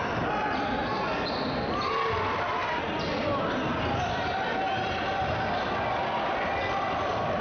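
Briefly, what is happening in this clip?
Live basketball game sound in a gym: a crowd's voices and shouts over a steady hubbub, with a ball bouncing and scattered knocks on the court.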